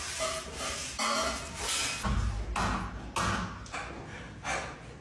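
A flexible plastic spatula scraping across a wet faux-marble stucco wall in a series of short, uneven strokes.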